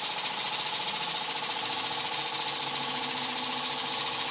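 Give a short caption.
Weeden 902 model steam engine running under steam at a steady speed, a fast, even mechanical chatter with a constant hiss.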